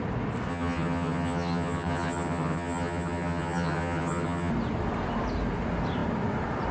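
Steady traffic noise, with a few short, high, falling bird chirps from about one and a half to four and a half seconds in.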